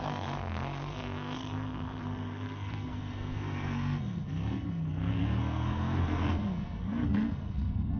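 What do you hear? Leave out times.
Small lifted pickup mud truck's engine revving hard, its pitch rising and falling over and over as it drives through the mud.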